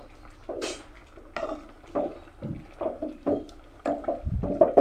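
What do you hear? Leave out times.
Wooden spatula stirring wet leafy greens in a metal cooking pot, with irregular soft knocks and scrapes against the pot.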